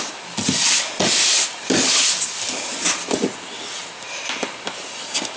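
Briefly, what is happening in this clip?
Hands handling and smoothing a printed paper sheet laid on textured cardstock over a cutting mat: paper rustling and sliding.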